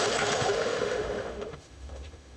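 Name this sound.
cut-off saw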